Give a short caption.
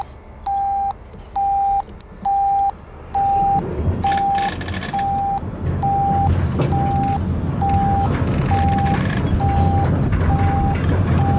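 A shunting radio sends its repeating beep signal.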